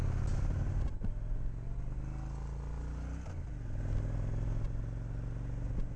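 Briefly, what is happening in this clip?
Motorcycle engine pulling away under acceleration.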